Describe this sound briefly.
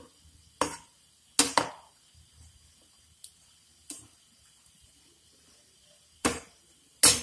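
Slotted spatula knocking and scraping against a frying pan while stirring bread cubes frying in oil, about twenty sharp knocks spaced irregularly.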